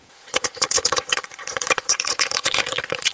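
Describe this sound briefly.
Plastic screw-cap lid and wires being handled and fitted onto a plastic container.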